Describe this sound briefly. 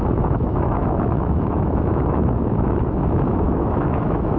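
Wind rushing over the microphone of a moving motorcycle: a steady, loud rumbling rush with no clear engine note.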